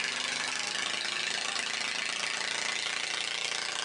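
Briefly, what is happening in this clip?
A small boat's engine running steadily, a loud, fast-pulsing mechanical drone.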